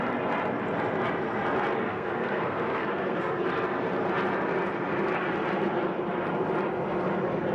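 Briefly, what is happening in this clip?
McDonnell Douglas MD-82 airliner climbing out at takeoff thrust, its two rear-mounted Pratt & Whitney JT8D low-bypass turbofans giving a loud, steady jet noise.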